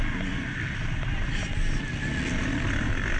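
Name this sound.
dirt bike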